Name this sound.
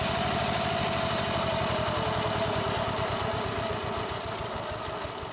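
engine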